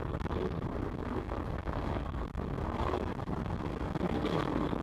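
Car driving at speed, heard from inside the cabin through a dashcam: a steady drone of engine and tyre noise.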